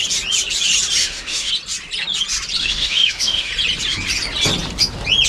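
A flock of caged budgerigars chirping and chattering, many quick high calls overlapping without pause.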